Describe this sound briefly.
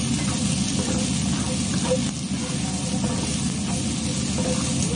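Sliced celery stalks and garlic stir-frying in oil in a nonstick pan: a steady sizzle, with a spatula scraping and clicking against the pan now and then. A steady low rumble runs underneath.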